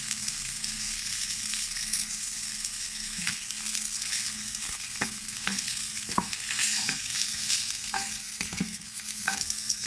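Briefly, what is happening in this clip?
Cubes of firm tofu frying in oil in a pan.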